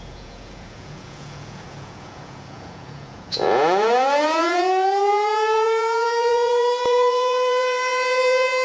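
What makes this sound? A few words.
warning siren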